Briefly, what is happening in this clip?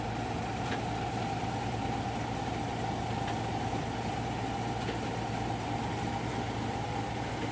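Kartar 4000 combine harvester running steadily while its unloading auger empties paddy from the grain tank into a tractor trolley.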